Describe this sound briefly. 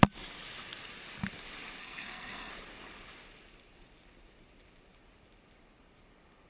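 Surf water splashing and sloshing over the nose of a surfboard right at the camera.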